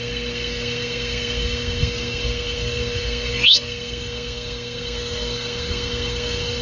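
A steady hum made of a few pure tones, over a low rumble, with one short whistle that rises quickly in pitch about three seconds in.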